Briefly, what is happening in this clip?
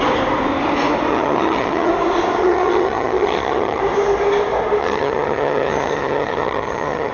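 An older Communist-era metro train pulling out, its traction motor whine rising in pitch with rhythmic clicks of the wheels.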